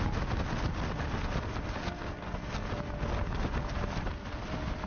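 Gale-force wind battering a tent, heard from inside: the loose fabric flaps and snaps in rapid cracks over a constant rush of wind, with gusts buffeting the microphone.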